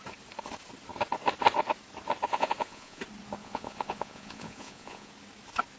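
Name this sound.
pencil carving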